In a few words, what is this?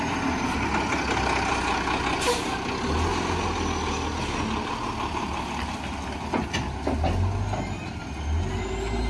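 garbage truck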